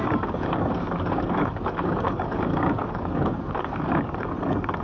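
Moderate rain falling on a vehicle's roof and windshield, heard from inside the cab: a steady hiss with many small irregular taps.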